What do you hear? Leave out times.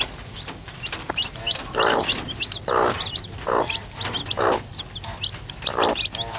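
A broody hen and her three-day-old chicks at a feeder. The chicks peep with short high chirps throughout.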